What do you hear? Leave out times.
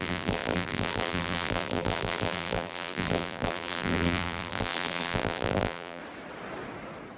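A 112-shot firework cake firing, its shots and bursts cracking out in quick irregular succession.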